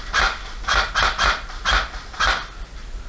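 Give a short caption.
A run of sharp clicks or snaps, seven in all and irregularly spaced.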